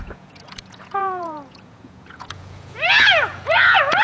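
Cat-like yowling: a short falling cry about a second in, then two loud, high, wavering yowls, one near three seconds and one just before the end. A thump at the very start.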